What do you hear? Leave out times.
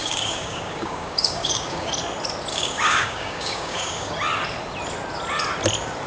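Small birds chirping again and again in short high notes.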